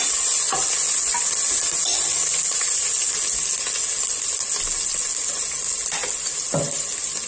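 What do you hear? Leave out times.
Crushed ginger and garlic frying in hot oil in a pressure cooker, a steady sizzle that grows gradually quieter.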